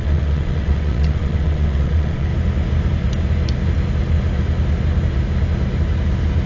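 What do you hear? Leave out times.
Heavy diesel engine idling steadily, a low rumble, with a few faint metallic clicks scattered over it.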